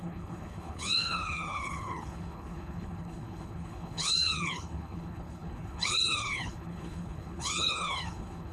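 Young kitten meowing four times, high-pitched calls that rise and then fall; the first is the longest, the other three are short. A steady low hum runs underneath.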